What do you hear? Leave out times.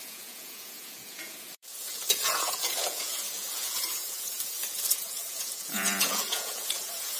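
Banana stem pakoda pieces deep-frying in hot oil in an iron kadai, sizzling steadily while a perforated ladle stirs them, with light clinks of the ladle.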